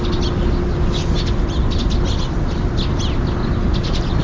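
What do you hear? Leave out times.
Birds chirping in short, scattered calls over a steady low outdoor rumble.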